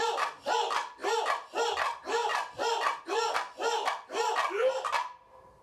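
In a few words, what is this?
human voice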